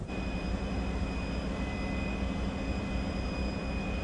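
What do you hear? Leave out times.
Warship machinery running: a steady hum with a high, even whine.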